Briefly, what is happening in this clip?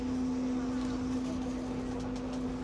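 Vaporetto water bus's engine running with a steady drone over a low rumble.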